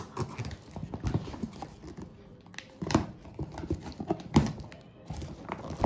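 A cardboard shipping box being cut open: a blade slitting packing tape, tape peeled back and the cardboard flaps pulled open, with irregular scrapes, rustles and taps and a few sharp knocks of the cardboard in the second half.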